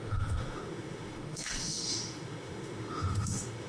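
A few faint computer clicks, mouse and keyboard, about three spread out over quiet room tone.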